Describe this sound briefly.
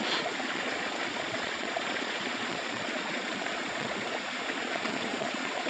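Steady rushing of flowing stream water.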